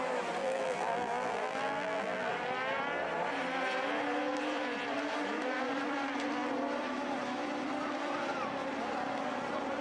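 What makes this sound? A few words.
race car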